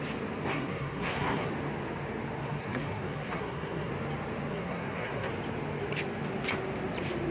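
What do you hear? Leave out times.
Volvo FE 300 recycling truck's diesel engine running steadily at standstill.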